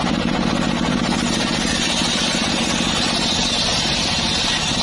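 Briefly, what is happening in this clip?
Engine-driven homemade circular sawmill running steadily, its large blade ripping lengthwise through a wooden beam.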